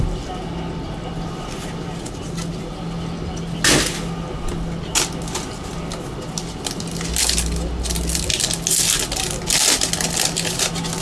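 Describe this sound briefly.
Foil trading-card pack wrappers being torn open and crinkled as cards are handled.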